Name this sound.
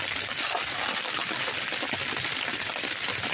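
rain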